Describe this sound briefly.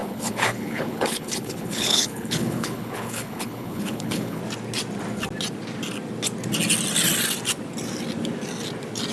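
Steel trowel scraping and tapping mortar off a mortar board and onto the top of a brick wall: many short clicks and taps.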